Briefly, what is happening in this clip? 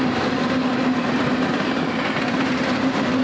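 Union Pacific freight train's loaded cars rolling steadily past, steel wheels running on the rails with a constant noise and a steady low hum.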